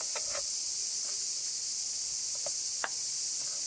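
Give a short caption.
A steady, high-pitched insect chorus, with scattered short clicks and taps of a knife on a wooden cutting board as raw beef ribs are cut apart.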